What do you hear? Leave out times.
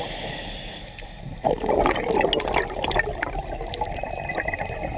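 Bubbles from a scuba diver's regulator exhaust gurgling past the mask-mounted camera as the diver breathes out.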